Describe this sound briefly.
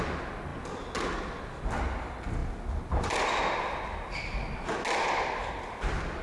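Squash rally.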